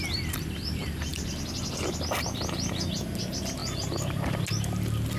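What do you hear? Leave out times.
Birds chirping in the surroundings.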